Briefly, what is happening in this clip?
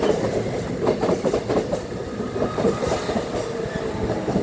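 Seoul Metro Line 4 VVVF electric train pulling into a station, its cars rolling past with wheels clattering over the rail joints.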